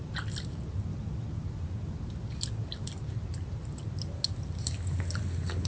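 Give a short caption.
A common raven pecking and crunching thin ice with its beak.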